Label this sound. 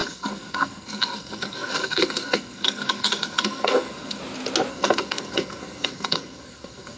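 rubber band loom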